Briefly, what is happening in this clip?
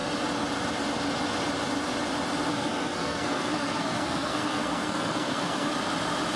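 CAT 320C excavator's diesel engine running steadily under working load as the boom and bucket dig, with a thin steady whine over the engine note.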